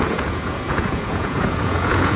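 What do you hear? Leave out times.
Wind rushing over the microphone of a Yamaha R15 motorcycle ridden at about 50 km/h, with the bike's engine and road noise running steadily underneath.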